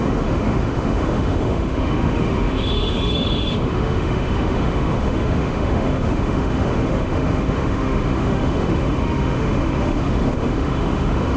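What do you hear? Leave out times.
Yamaha Fascino scooter on the move: steady, loud rushing noise over the even drone of its engine.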